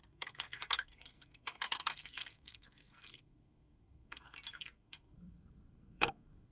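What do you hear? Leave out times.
Lipstick cases and caps being handled, giving a run of sharp clicks and taps, with a few short rustling sounds in between.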